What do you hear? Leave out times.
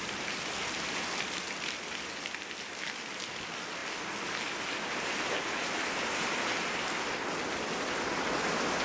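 Heavy rain pouring down onto stone pavers, rocks and garden plants.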